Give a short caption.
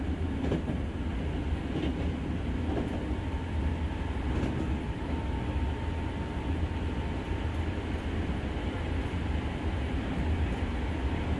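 Running noise heard inside a Hankyu 6300 series 'Kyo-train' car: a steady rumble of wheels on rail with scattered clicks over the rail joints and a faint steady tone.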